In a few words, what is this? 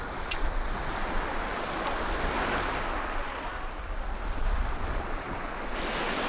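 waves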